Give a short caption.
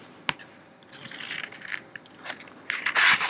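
Close-up paper and sticker handling.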